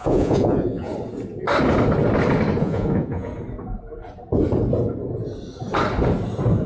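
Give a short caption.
Candlepin bowling alley.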